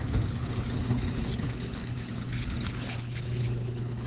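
Electric garage door opener running: a steady motor hum with a few light rattles as the door moves.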